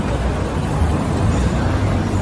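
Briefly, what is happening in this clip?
City street traffic.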